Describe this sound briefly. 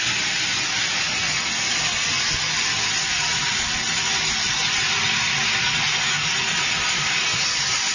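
A Wesort 6SXZ-68 grain colour sorter running with a steady hiss, as sorted seeds stream through a cloth chute into a plastic bucket.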